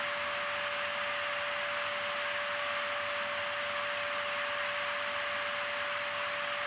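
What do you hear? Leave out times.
Electric air blower feeding a coal forge, running steadily as a rushing whoosh with a constant whine.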